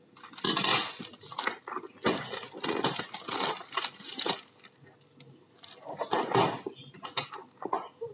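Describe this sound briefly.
Hands handling a red plastic O-ring assortment box and its contents: irregular clicks, taps and rustling of plastic pieces.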